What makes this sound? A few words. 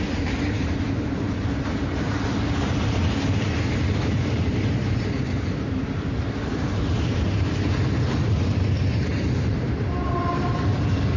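train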